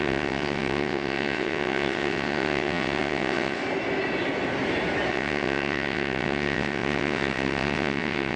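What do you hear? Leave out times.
Steel wheels of a BNSF intermodal freight train's cars rolling steadily past on the rails, loud and continuous.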